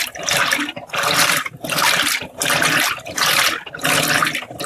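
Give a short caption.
Electrolux LTM15 top-load washing machine agitating a king-size duvet in water.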